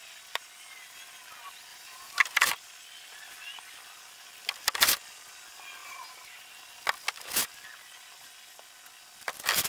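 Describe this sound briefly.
Construction work on a timber frame.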